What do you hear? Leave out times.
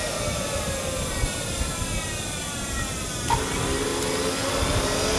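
JetJoe 1400 model turbine engine whining at low throttle.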